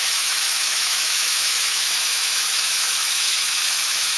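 Fish deep-frying in hot peanut oil in a fryer basket, a steady sizzling hiss.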